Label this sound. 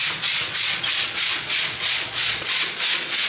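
scrubbing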